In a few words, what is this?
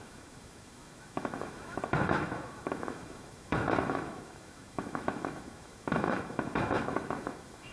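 fireworks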